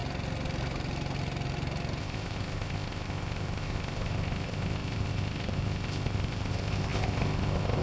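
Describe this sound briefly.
Small boat's engine running steadily with an even low hum as the boat travels along.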